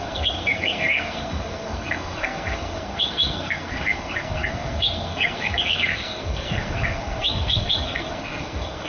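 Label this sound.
bulbul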